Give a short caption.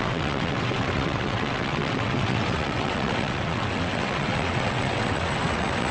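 Helicopter in flight, heard from inside the cabin: loud steady rotor and engine noise with a thin high whine.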